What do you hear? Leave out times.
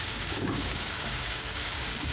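Pork hocks searing in oil in a nonstick pan with sautéed onion, garlic and ginger: a steady sizzle as the meat browns, broken by a few short knocks.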